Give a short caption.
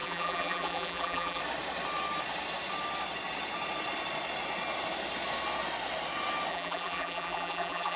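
Steady, loud mechanical noise of heavy vehicles at work: a backhoe loader and a loaded truck running.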